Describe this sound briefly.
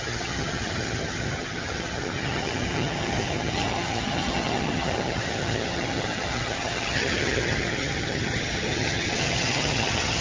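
Small waves washing over a shallow sandy beach.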